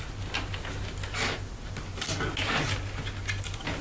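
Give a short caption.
Willow rods being pair-woven by hand around willow uprights, with faint, scattered taps and scrapes as the rods rub and knock against the uprights and the wooden base board.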